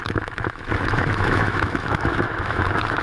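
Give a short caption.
Waterfall water falling and spraying close to the camera.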